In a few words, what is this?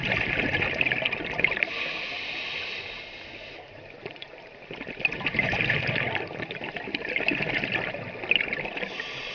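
scuba bubbles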